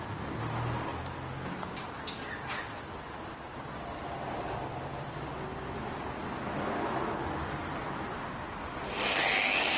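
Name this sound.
polisher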